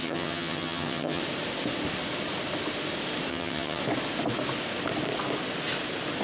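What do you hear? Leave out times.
Wind buffeting the microphone, with scattered clicks from the camera being handled.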